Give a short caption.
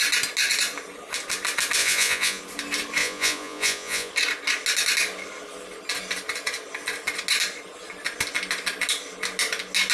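Kitchen knife chopping onion and green chillies on a plastic cutting board: runs of rapid, even knocks broken by short pauses.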